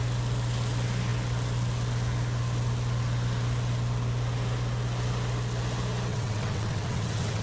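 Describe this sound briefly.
The Kubota diesel engine of a Madvac CN100 compact sweeper running steadily.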